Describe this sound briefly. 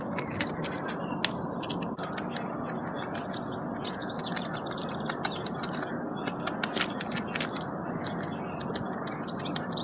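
Grey squirrel gnawing a nut held in its paws, a long run of small sharp clicks and cracks of teeth on shell close to the microphone, with birds chirping faintly now and then.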